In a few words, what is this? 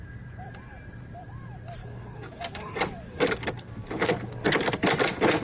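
taps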